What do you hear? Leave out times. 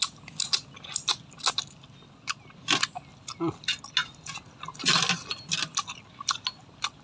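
Close-up eating of cooked snails: chewing with many short wet mouth clicks and smacks, and a few longer noisy sounds in between.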